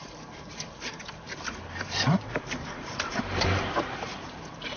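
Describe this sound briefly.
Scattered metallic clicks and knocks as a rotisserie spit and its holding forks are fitted through a whole chicken over a stainless steel roasting pan.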